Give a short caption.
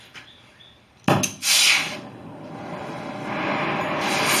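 Gas welding torch being lit.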